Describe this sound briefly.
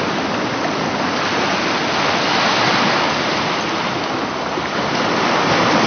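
Ocean waves washing up on a sandy beach: a steady rushing hiss that swells and falls back in three slow surges.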